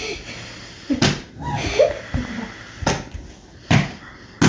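A sneaker carried in a small pet's mouth knocks against the floor in four sharp thumps spread over a few seconds, the last the loudest.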